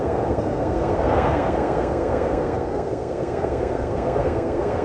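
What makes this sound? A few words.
wind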